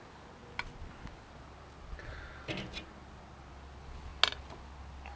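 Metal tongs clicking and clacking as grilled bratwursts are lifted off a kettle grill's grate and set down in a glass dish: a handful of short sharp clicks, the two loudest near the end.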